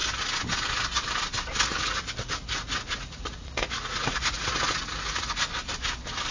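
A thin metal utensil stirring and scraping fine powdered rocket-fuel mix (potassium nitrate, sugar and sulfur) around a paper cup: quick, irregular scratching and rubbing. The stirring breaks up clumps in the powder.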